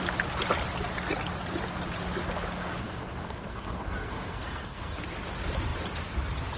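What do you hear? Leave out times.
Sea water washing among shoreline rocks, with wind buffeting the phone microphone.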